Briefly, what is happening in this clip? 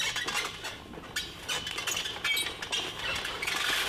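High bar release attempts in a gym.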